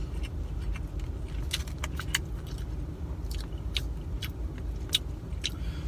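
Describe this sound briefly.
A plastic fork clicking and scraping in a takeout container of rice while a man chews, over a steady low rumble.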